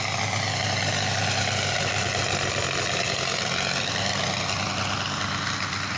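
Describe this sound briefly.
Valach 420cc five-cylinder radial engine of a half-scale radio-controlled Klemm Kl 25 running steadily during a low flypast.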